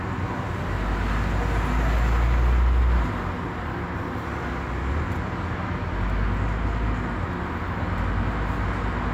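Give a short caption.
Scania Omnidekka double-decker bus running, heard from the upper deck while it moves in slow traffic.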